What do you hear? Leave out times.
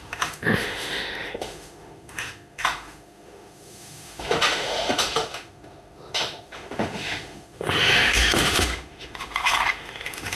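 Intermittent rustling, crinkling and small clicks of craft materials being handled on a worktable.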